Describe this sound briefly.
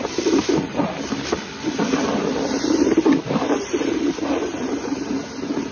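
Kärcher K3 electric pressure washer running with its spinning patio cleaner attachment working over paving slabs: a steady drone from the motor and pump under a hiss of water spray.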